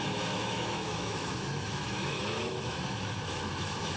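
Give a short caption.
Several demolition derby cars' engines running hard at once, revving up and down as the cars shove against one another.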